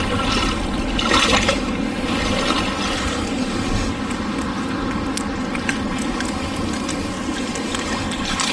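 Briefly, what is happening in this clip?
Canal water trickling and sloshing as a fishing magnet on its rope is hauled in.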